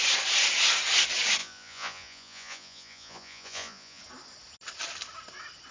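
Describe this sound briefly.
Steady, rough rubbing and scraping of a tool across a hard surface, close by.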